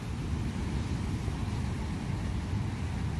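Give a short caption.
Surf breaking on a rocky shore, heard as a steady low rumble with wind buffeting the microphone.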